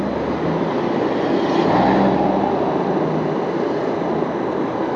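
Steady wind and road noise from a Honda CBR250 motorcycle riding through traffic, with its engine note faint underneath and a slight swell about one and a half seconds in.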